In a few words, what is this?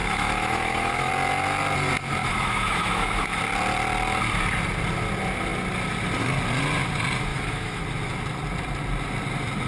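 lawn mower engine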